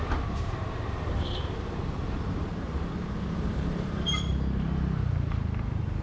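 Small scooter engine running under way while it is ridden, with low rumble; the engine note rises and then eases off in the second half. A short high beep sounds about two-thirds of the way through.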